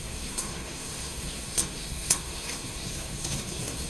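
Luchi deep-frying in hot oil, a steady sizzle, with a few sharp clicks; the loudest click is about two seconds in.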